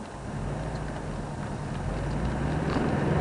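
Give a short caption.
Car running, heard from inside the cabin.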